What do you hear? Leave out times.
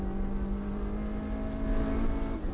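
Toyota Corolla Levin's 4A-GE twin-cam four-cylinder engine at full throttle, heard from inside the cabin: it revs up and drops in pitch at each of several gear changes, over a steady road rumble.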